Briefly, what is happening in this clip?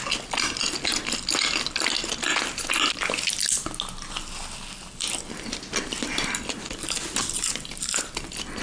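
Two people biting into and chewing chocolate-covered chocolate cakes with a cream filling, close to the microphone, with many short, sharp bite and mouth clicks.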